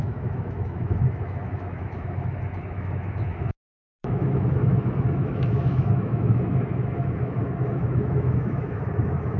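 Steady road and engine noise inside a moving car's cabin, with a low hum and tyre rush. It drops out completely for about half a second just before the middle, then carries on.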